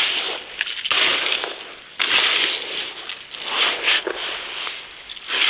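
Hands kneading and mashing a large batch of chhena (fresh cheese curd) mixed with sugar and semolina, a gritty scraping noise in strokes every second or so.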